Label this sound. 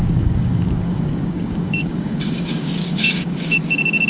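pinpointer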